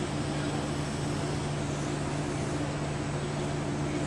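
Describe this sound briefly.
Steady low mechanical hum over an even background rush, unchanging throughout: the ambient drone of a large indoor arena.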